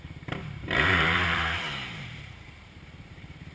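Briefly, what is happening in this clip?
Dirt bike engines.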